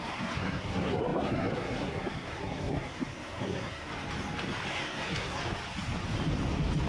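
Cabin noise of a vehicle driving slowly over a rough, rocky gravel road: engine running and tyres on loose stones, with the body jolting and wind buffeting the microphone.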